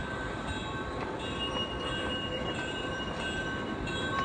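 Miniature ride-on train rolling along its track, its wheels squealing on the curve in thin, steady high tones that come and go, over steady background noise.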